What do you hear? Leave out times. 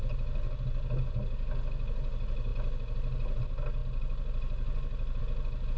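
ATV engine idling steadily, heard from a camera on the front-mounted magnetic sweeper.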